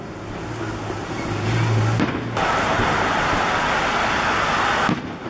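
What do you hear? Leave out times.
Aerial fireworks shells bursting.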